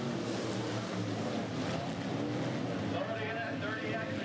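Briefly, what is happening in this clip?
A pack of Northern SportMod dirt-track race cars running at racing speed, several V8 engines at once, their pitch repeatedly rising and falling as the cars work around the oval.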